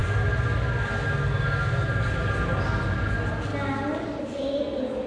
Inside the documenta hall during the documenta 13.
The sound of a video installation by Nalini Malani.
soundmap d - social ambiences, art places and topographic field recordings
Kassel, Germany, 13 September, ~16:00